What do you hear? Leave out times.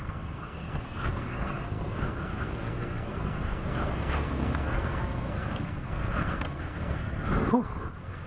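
Yamaha dirt bike engine running under throttle while riding off-road, its pitch rising and falling as the throttle opens and closes.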